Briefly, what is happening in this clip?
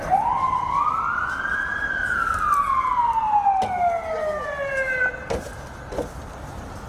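An emergency vehicle siren sounding one long wail.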